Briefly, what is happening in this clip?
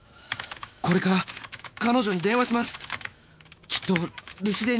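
Computer keyboard typing.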